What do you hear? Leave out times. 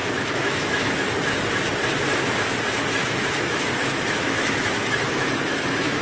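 Turmeric grinding machine running with a steady, loud mechanical hum and rattle as dried turmeric fingers are fed into its hopper and ground.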